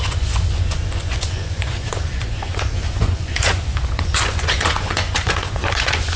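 Clear plastic seed pouch crinkling and rustling as it is cut open with scissors and handled, in short scattered rustles and clicks over a steady low hum.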